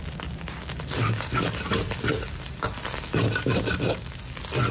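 Fried rice sizzling in a hot pot as it is stirred, with frequent irregular scrapes and knocks of the spoon against the pot.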